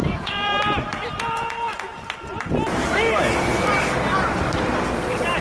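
Players' voices shouting and calling out across an outdoor football pitch, with two short, steady held calls about half a second in.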